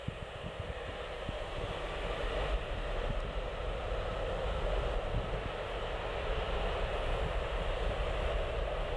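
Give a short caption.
Jet airliner engines running as aircraft move on or near the runway: a steady, loud rushing noise with a rumble underneath.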